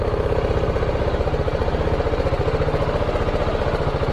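BMW G310 GS's single-cylinder engine idling with a steady, even beat as the motorcycle creeps slowly forward.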